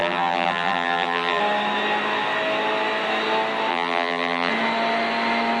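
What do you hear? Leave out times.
A 1991 Honda CRX's 1.6-litre four-cylinder engine is pulling under load on a chassis dynamometer.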